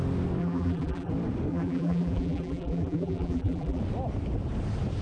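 Sea-Doo Spark Trixx personal watercraft running under way, its engine's tone steady under a constant rush of spray and water against the hull, with wind buffeting the microphone.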